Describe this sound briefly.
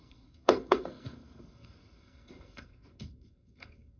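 A Leatherman multitool being opened and handled at a plastic laundry box: a few sharp clicks and knocks.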